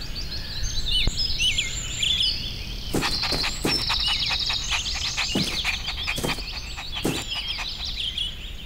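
Outdoor garden ambience with birds chirping and twittering, a fast high trill in the middle, and a scatter of soft taps through the middle stretch.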